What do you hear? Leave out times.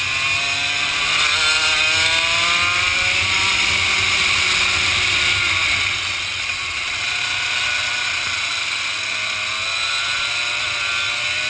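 A Vortex ROK 125cc two-stroke kart engine heard from the driver's helmet.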